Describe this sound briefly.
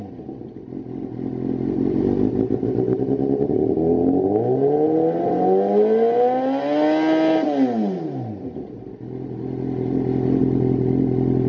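Kawasaki Z800's inline-four engine through a Lextek SP8C carbon-fibre slip-on silencer, revved on the stationary bike.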